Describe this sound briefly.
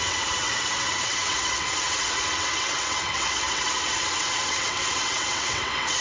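Airless spray gun spraying acrylic eggshell paint.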